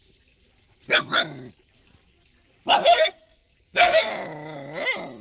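Young dog barking at a turtle: a quick pair of barks, another pair, then one longer drawn-out bark.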